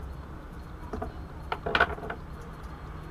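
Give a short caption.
A few light knocks and clatters of small wax pieces and tea-light cups being picked up and set down on a worktop.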